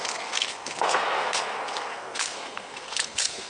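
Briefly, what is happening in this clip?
Glock pistol firing about twenty shots, mostly in quick pairs, each shot ringing off in a long echo.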